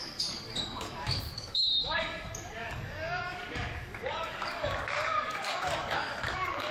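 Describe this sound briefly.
Basketball game in a reverberant gym: players and spectators shouting and calling out, the ball bouncing on the hardwood court and short high sneaker squeaks now and then.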